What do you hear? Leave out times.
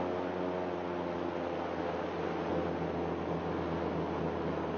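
Airboat engine and propeller running at speed, a loud steady drone whose pitch rises and falls several times as the revs change, over a rushing noise of air and water.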